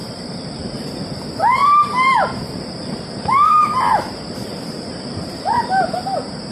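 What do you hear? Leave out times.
Short, clear animal calls, each a rise-and-fall note, coming in groups of one to three notes.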